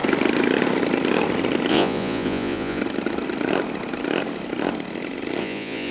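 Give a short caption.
Radio-controlled MXS aerobatic model plane.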